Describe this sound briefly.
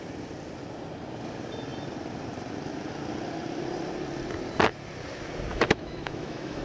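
Motorcycle engine running under way, heard through a helmet-cam microphone with steady road and wind noise; the engine note rises as the bike accelerates.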